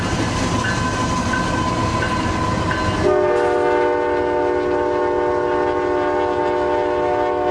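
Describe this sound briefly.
Norfolk Southern GE Dash 9-40CW diesel locomotive's air horn sounding three long blasts with short breaks between them, over the steady rumble of the locomotive and the train rolling on the rails.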